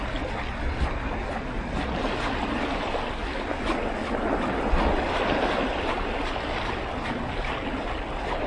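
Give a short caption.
Small wind-driven waves lapping and splashing in shallow water, a steady wash of sound, with a low rumble of wind on the microphone underneath.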